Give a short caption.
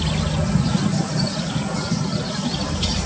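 Diesel engine of an 18-wheel dump truck and trailer running at low revs as the rig reverses.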